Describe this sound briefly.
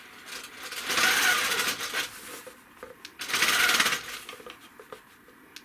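Handi Quilter longarm quilting machine stitching in short stop-start runs, about a dozen bursts of needle noise with pauses between them, as it sews along a quilting ruler that is moved between runs.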